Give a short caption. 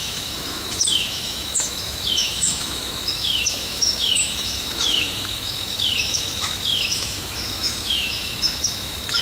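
Songbirds singing outdoors.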